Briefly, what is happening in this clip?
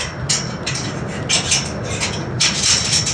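Irregular sharp metal clicks and scrapes from hand work at a joint of a galvanized steel greenhouse pipe frame, some coming in quick runs and a few ringing briefly.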